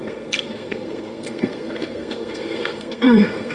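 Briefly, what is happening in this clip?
Close-miked chewing of crispy fried chicken, with wet mouth clicks and soft crunches.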